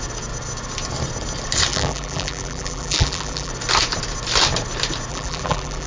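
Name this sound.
card pack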